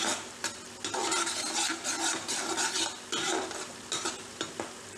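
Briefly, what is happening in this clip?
A metal ladle scraping and knocking against a kadai as a thick honey-chilli sauce is stirred over high heat.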